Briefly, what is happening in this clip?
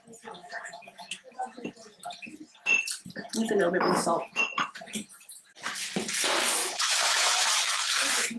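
Ceramic pestle clicking and scraping against a white ceramic mortar as an oily herb-and-garlic seasoning paste is mixed.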